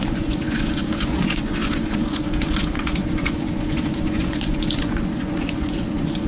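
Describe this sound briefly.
A Pembroke Welsh corgi chewing a dog treat: a long run of irregular, crisp crunches over a steady low hum.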